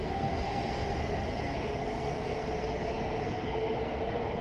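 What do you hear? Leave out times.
E7-series Shinkansen train pulling out and accelerating, its traction-motor whine rising slowly and steadily in pitch over running noise that grows louder as the cars pass.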